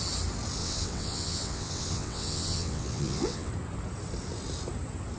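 Insects chirping in steady pulses, a little under two a second, which stop a little past halfway; one short rising squeak near the middle.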